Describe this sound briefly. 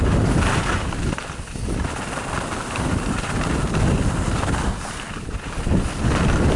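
Wind buffeting the microphone of a camera moving downhill at speed, with the hiss of board and ski edges carving through packed snow. Both swell and ease in waves with the turns.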